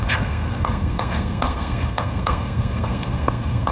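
Chalk writing on a blackboard: a handful of sharp, irregular taps as the chalk strikes the board at each new stroke, with faint scraping between them.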